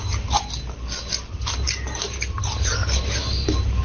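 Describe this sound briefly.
Close-miked eating of fried instant noodles: wet chewing and slurping of noodles off a fork, with small clicks of the metal fork against a ceramic bowl.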